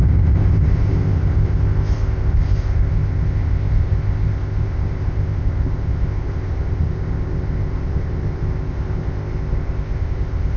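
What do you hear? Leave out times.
Steady road noise inside a moving car's cabin.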